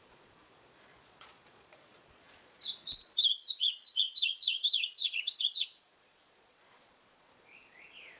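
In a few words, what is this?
songbird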